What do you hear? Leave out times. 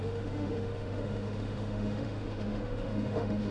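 Narrow-front farm tractor's engine running as the tractor drives slowly, a steady low hum.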